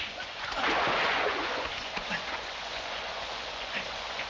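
Heavy rain pouring steadily, with a louder surge of rushing noise about a second in that fades over the following second.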